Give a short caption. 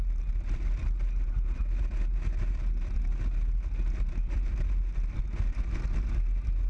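Motorcycle cruising at a steady road speed: the engine and the rush of riding wind blend into one steady, deep rumble.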